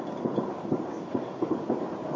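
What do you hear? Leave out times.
Distant fireworks going off all at once: a continuous low rumble of many overlapping bangs and crackles, with no gap between them.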